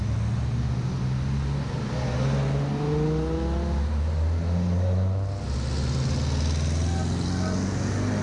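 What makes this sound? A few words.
car engine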